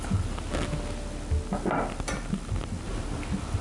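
Light clinks and knocks of handling as a potted plant in a macramê hanger with wooden beads is hung on a metal stand, with a few sharper clicks around the middle.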